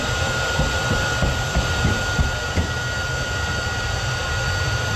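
Jet dragster's turbine engine running at the start line: a loud, steady rush with a constant high whine over a deep rumble.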